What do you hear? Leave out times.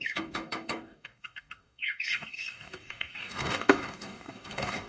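Budgerigars chirping and chattering in short, irregular bursts, with scattered clicks among the calls.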